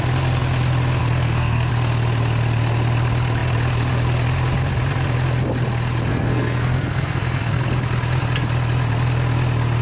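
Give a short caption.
Engine of the vehicle carrying the camera, running at a steady low pitch while driving along a sandy dirt track, heard from on board with an even hiss of wind and tyre noise over it.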